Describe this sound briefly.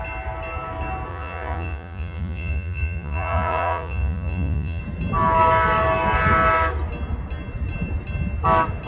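Amtrak passenger train's locomotive air horn sounding a series of blasts as the train approaches, growing louder.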